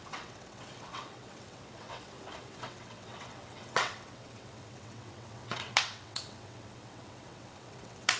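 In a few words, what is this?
clicks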